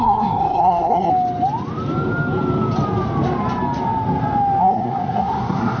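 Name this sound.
siren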